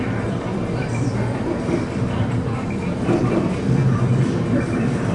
Strip District, Pittsburgh, PA, USA - greyhound station
greyhound station, pittsburgh
24 January 2011, 18:53